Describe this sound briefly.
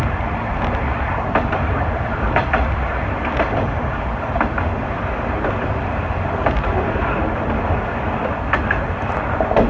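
Diesel railcar running along single track: a steady engine and wheel rumble, with the wheels clicking over rail joints every so often.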